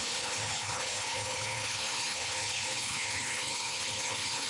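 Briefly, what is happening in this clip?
Electric power tool working wood, its motor tone wavering as it takes load.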